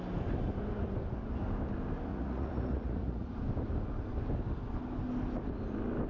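Steady street-traffic and road noise heard from a vehicle driving through city streets: a continuous low rumble with hiss and a faint engine hum.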